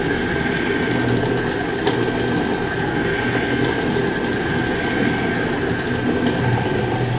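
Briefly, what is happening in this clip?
Motorized kinetic sculpture running: its electric motor, chain drive and spinning propeller make a steady whirring rush with a faint steady whine and a low hum, and a few light ticks.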